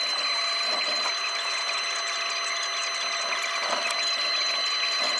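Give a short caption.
Takeuchi TB290 compact excavator running as it digs, heard from the operator's seat: a steady high hydraulic whine over the diesel engine, with the lower running sound swelling and easing as the arm and bucket work.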